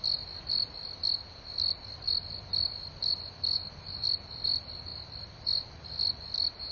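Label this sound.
cricket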